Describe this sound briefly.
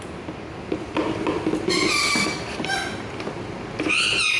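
Plastic blender jar clicking and squeaking against its motor base as it is twisted and lifted off after blending.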